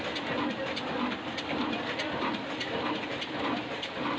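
Slow-running 26 BHP stationary diesel oil engine, rated 275 RPM, running steadily: a regular low thump about twice a second, with sharp clicks and clatter from its valve gear between the beats.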